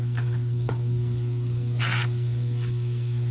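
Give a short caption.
Scattered small clicks and scrapes of fingers tapping and rubbing on a phone close to its microphone.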